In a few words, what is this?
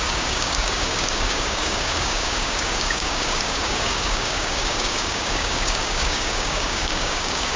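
rain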